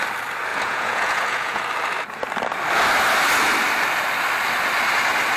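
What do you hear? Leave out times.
Granular fertilizer pouring from a bag into a plastic spreader hopper: a steady, dense rattle of pellets piling up.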